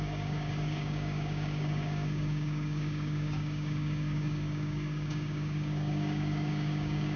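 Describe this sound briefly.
AEG Lavamat 50435 front-loading washing machine in its interim spin, the drum motor running at a steady speed with an even, unchanging hum.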